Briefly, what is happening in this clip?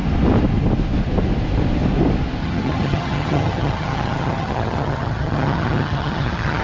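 Wind buffeting the camera microphone over the steady rumble of tyres and road noise from a car driving at low speed.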